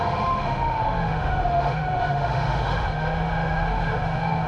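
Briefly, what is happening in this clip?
Diesel engine of a 1942 Diamond T 980 heavy wrecker, a Hercules six-cylinder, pulling the truck along the road.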